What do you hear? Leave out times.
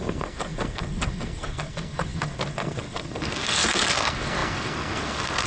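A kitchen knife clicking against a wooden cutting board in quick, regular strokes as food is sliced, after a few knocks as the board is set down on a wooden table.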